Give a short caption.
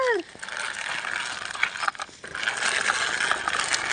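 Plastic toy truck rolling over stony dirt.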